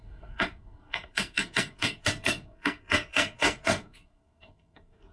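A hammer tapping a punch tool (a ceiling hole-cutter body) to drive a Viton crankshaft oil seal into a Vespa PX engine case: about a dozen quick, sharp taps, roughly four a second, which then stop.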